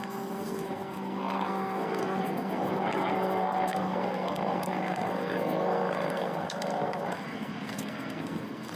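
Dnepr motorcycle engine running at a steady pitch, louder through the middle, then dying away about three-quarters of the way through.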